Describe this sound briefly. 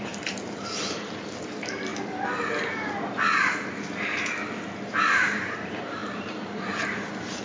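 Eating rice and curry by hand from a steel plate: fingers squishing and mixing the rice.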